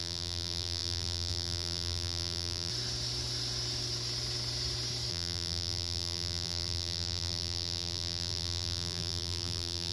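Steady hiss with a constant low hum from a fish room's aquarium air pump driving air-driven sponge filters, with air bubbling up through the tank water.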